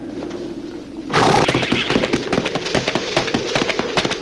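A horse whinnies about a second in, then its hooves beat rapidly at a gallop on the film's soundtrack.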